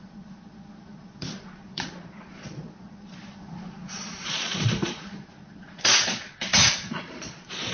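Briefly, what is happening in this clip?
Handling noise: scattered clicks, knocks and scrapes as a camera is repositioned and things are moved about on a workbench.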